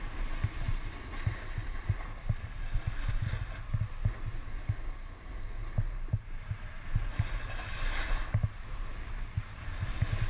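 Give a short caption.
Snowboard sliding and carving over packed snow, a scraping hiss that swells and fades a few times. Wind buffets the action camera's microphone with a constant low rumble and irregular thumps.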